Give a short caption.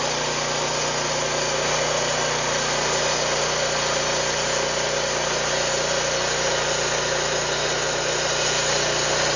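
Portable band sawmill running on its engine, its band blade sawing lengthwise through a log.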